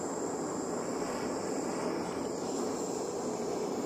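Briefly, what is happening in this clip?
Butane gas torch flame burning steadily with an even hiss, its flame played on the burnt remains of an aluminium drink can.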